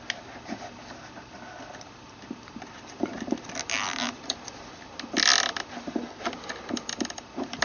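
Fingers handling a plastic cable tie and wire harness: scattered small clicks, with two short rasping bursts about three and a half and five and a half seconds in and a quick run of clicks near the end.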